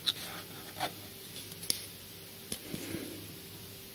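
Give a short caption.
Hands handling Yu-Gi-Oh! trading cards and a foil booster pack: scattered light clicks, taps and rustles, over a faint steady electrical buzz.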